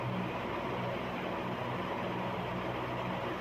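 Steady background hiss with a faint low hum: room tone.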